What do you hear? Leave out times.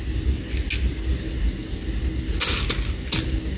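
Rustling and crinkling as someone crouched on the ground handles loose debris.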